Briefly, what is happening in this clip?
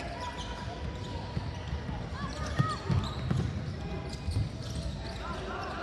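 Basketball game in a large echoing gym: the ball bouncing on the hardwood floor, sneakers squeaking, and voices of players and spectators.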